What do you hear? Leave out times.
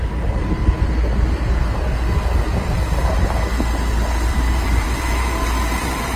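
2008 Chevrolet Silverado 2500 HD pickup driving slowly, its engine running with a steady low rumble.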